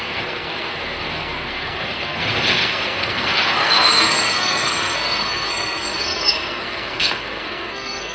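Steady engine and road noise inside a moving double-decker bus, from the upper deck. It swells about three and a half seconds in, with thin high squealing tones for a couple of seconds and a short sharp click near the end.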